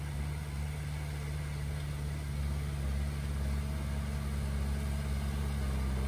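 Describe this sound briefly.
Diesel engine of a Komatsu D20P bulldozer running steadily with a low, even drone.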